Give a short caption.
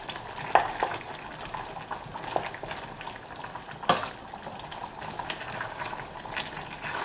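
A spoon stirring a thick stew in a stainless steel pan.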